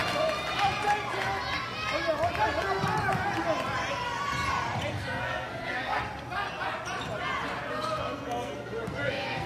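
Many voices chattering and calling out in a gym, with a basketball bouncing on the hardwood court.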